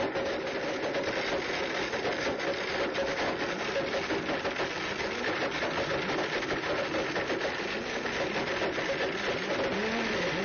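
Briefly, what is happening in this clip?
A blender motor running at full power with three rubber hockey pucks grinding and clattering in the jar: a loud, continuous noise with rapid knocks.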